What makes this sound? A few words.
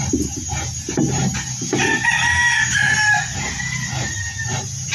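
rooster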